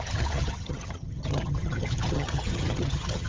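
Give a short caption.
Large lingcod thrashing and splashing at the side of a kayak while held on a lip-grip, strong enough to rock the kayak.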